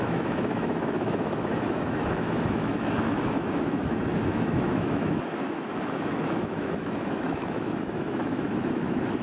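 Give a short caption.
Mi-8/Mi-17-type military helicopters flying low overhead: a loud, steady rotor and turbine noise.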